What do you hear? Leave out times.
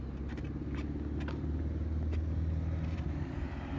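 Road traffic: several vehicles pass one after another, each rising and fading, over a low rumble of wind on the microphone.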